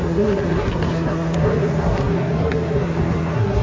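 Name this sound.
motorboat engine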